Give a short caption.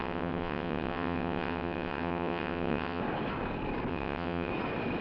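Machine-shop machinery running steadily.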